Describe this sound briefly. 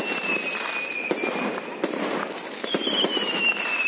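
Aerial fireworks display: shells bursting with continuous crackling and popping.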